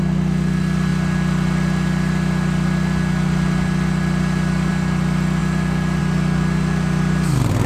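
Lawn mower engine running at a steady speed. Near the end its pitch drops sharply and then climbs back up higher.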